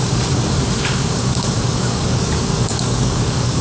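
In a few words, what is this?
computer mouse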